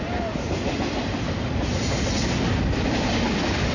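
Double-stack container cars of a freight train rolling past: a steady rumble and rattle of steel wheels on the rails that slowly grows louder.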